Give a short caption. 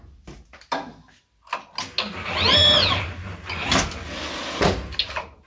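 Semi-automatic carton-opening machine at work on a corrugated cardboard box: the carton rumbles over the ball-transfer table.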